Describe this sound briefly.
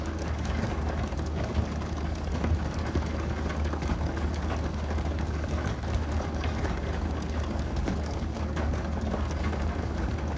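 Fishing boat engine running steadily.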